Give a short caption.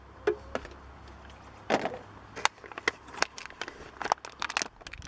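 Thin clear plastic bag crinkling and crackling in bursts as hands handle it and pull a small plastic action figure out of it.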